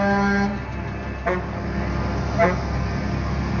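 A vehicle horn sounding, held until just under a second in, then two short toots, over the low rumble of passing engines.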